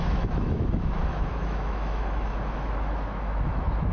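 Express passenger train passing through at speed and running away: a steady low drone over rushing wheel-and-rail noise, slowly easing as it recedes.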